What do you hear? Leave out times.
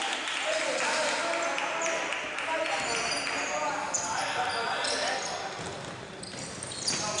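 Basketball being dribbled and bounced on a gym court while players and the bench call out, in the reverberant space of a large indoor hall.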